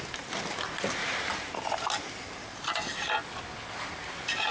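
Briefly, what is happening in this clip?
Footsteps crunching on a gritty, debris-covered floor with scattered clicks and scuffs.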